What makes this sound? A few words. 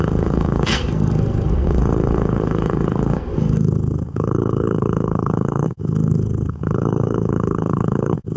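cat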